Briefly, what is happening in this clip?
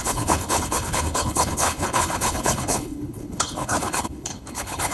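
Fresh ginger being grated on a stainless-steel rasp grater, making quick repeated scraping strokes. The strokes come in several runs, with short pauses between them.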